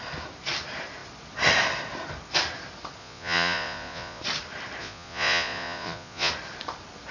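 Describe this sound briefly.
A woman's breathing during a warm-up.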